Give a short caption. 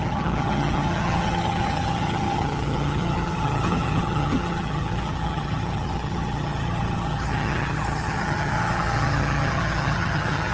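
John Deere 5310 tractor's three-cylinder diesel engine running steadily under load as it pulls a mouldboard plough through the soil.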